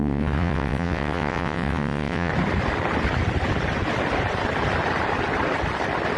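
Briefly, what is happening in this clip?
Heavy rain falling in a gale, with gusting wind buffeting the microphone.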